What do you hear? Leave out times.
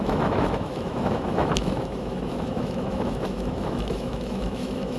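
Wind rushing over the microphone of a camera on a racing bicycle at speed, with steady road and drivetrain noise and a few sharp clicks.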